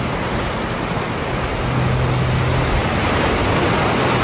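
Steady rushing wind noise on the microphone, growing slightly louder, with a low hum that comes and goes.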